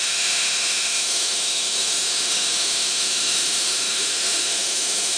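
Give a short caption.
Belt grinder running with a steel knife blade held against the sanding belt on the flat platen, grinding a flat bevel: a steady, loud hiss of abrasive on steel over the machine's steady hum, with a few brief breaks.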